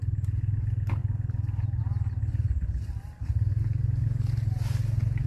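Wind buffeting the microphone as a steady low rumble that briefly drops away about three seconds in, with a few sharp snaps and rustles as long beans are picked off the vine.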